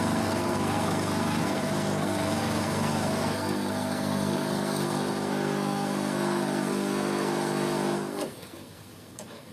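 Espresso machine pump running while it brews two cups, a loud steady mechanical hum that stops suddenly about eight seconds in.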